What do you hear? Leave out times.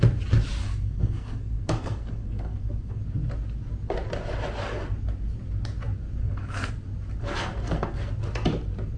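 Hand-handling sounds of cardstock being laid onto a Cricut cutting mat: scattered light taps and clicks with a few short rustles of paper, over a low steady hum.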